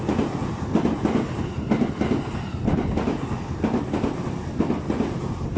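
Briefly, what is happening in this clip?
E657-series limited express train passing through the station at speed.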